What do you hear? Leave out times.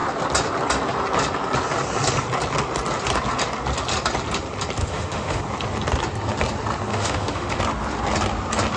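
Bachmann G scale Thomas the Tank Engine model train running along the track pulling wagons: a steady rolling rumble with frequent sharp clicks from wheels crossing the rail joints.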